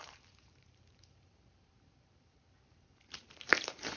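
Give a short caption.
Hands squeezing and pressing glossy slime, making sticky, crackling pops and clicks. They come in irregular flurries.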